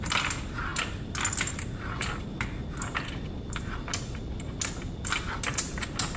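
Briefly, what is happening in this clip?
Brass AR-15 rifle cartridges clinking and clattering against each other and against wood as they are picked out of a wooden tray a few at a time, turned over and set into the rails of a wooden magazine speed loader. The clinks are irregular.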